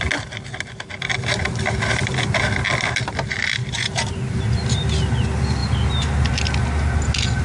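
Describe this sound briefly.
Homemade RC excavator with its motor humming steadily while hands handle its metal parts, giving repeated clicks, scrapes and rattles.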